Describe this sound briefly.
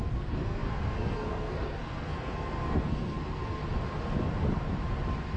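Steady rumble of a car driving on city roads.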